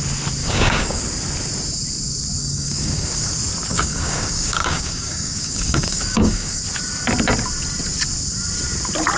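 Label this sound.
kayak paddle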